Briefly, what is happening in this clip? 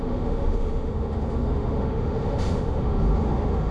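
City bus heard from inside while riding: steady engine and road rumble.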